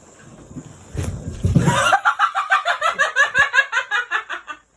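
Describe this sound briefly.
A low thump and rustle.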